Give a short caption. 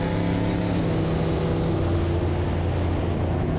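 V8 engine at full throttle accelerating hard.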